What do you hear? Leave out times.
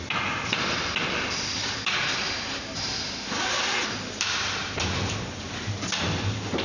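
Irregular hammer blows on steel, about eight over the stretch, each with a short bright ring: metalwork on railway coach body frames.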